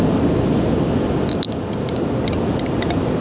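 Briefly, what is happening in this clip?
Steady sea surf and wind on the microphone.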